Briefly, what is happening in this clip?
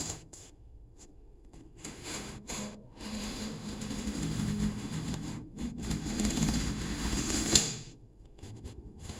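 Hands scraping and rubbing over a tape-sealed cardboard box and pulling at the packing tape, in irregular spells.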